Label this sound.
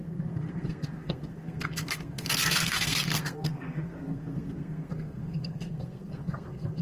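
paper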